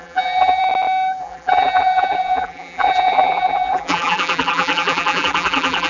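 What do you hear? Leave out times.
Duramax diesel V8 cranking over on the starter without firing, in two long spells.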